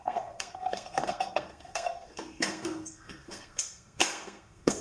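Pull-string hand chopper cutting onion and green chillies: irregular clattering clicks, about three a second, as the cord is pulled again and again and the blades spin in the plastic bowl.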